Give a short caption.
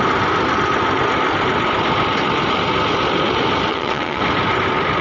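Tractor engine running steadily as it tows a water tanker that is spraying water over the ground, with the spray's hiss mixed in.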